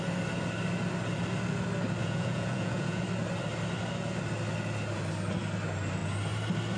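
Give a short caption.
Caterpillar crawler bulldozer's diesel engine running steadily under load while the dozer works through a muddy river, with a high whine above the engine note.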